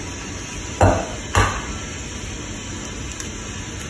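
An egg knocked twice against the rim of a white ceramic mixing bowl to crack its shell, two sharp taps about half a second apart.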